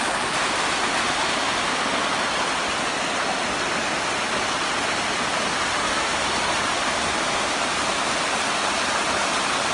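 Small waterfall, water rushing and foaming down a sloping bare-rock face: a steady, unbroken rushing noise.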